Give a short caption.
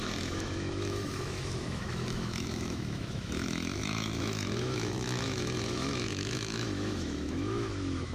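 Kawasaki KLX mini dirt bike's small four-stroke single engine heard on board while riding, revving up and falling back again and again, its pitch rising and dropping many times.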